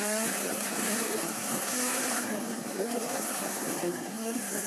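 Engine of a short-wheelbase Mitsubishi Pajero revving hard under load as it climbs a muddy slope, its pitch rising and falling as the spinning wheels slip and bite in the mud.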